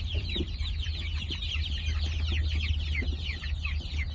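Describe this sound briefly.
A large flock of young chicks peeping continuously: a dense chorus of short, high, downward-sliding peeps, with a steady low hum underneath.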